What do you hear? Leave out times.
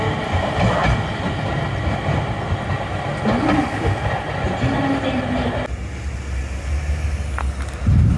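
A JR East 701 series electric train pulling away from the platform, its wheel and running noise fading steadily as it draws off.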